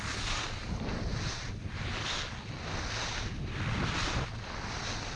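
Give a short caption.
Wind noise buffeting the camera microphone while skiing fast, with the rhythmic scrape of ski edges biting into groomed snow on short linked turns.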